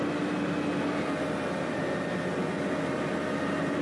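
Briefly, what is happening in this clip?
Excavator engine and hydraulics running steadily, heard from the operator's cab, with a constant drone and whine.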